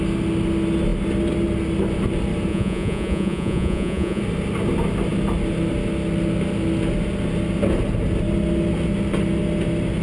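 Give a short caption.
John Deere 75D excavator's diesel engine running at a steady speed under hydraulic load, heard from inside the cab, with a few faint clicks.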